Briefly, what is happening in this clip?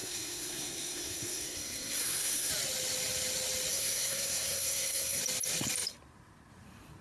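A flexible-shaft rotary tool drilling a hole through an aerated concrete (AAC) block.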